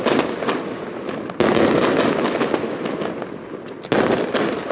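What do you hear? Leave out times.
Aerial firework shells bursting one after another, each a sudden bang that fades away.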